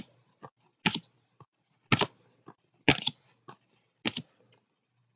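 A stack of trading cards being flipped through by hand, giving a crisp click or snap about once a second as each card is moved, with fainter ticks in between.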